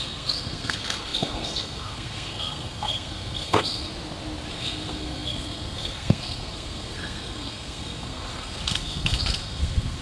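Japanese sparrowhawk nestlings begging while being fed: short, thin, high chirps, many rising sharply in pitch, repeating about once or twice a second, with scattered faint ticks and a low rumble underneath.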